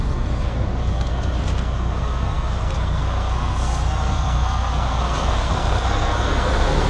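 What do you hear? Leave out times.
Semi-truck diesel engine idling steadily.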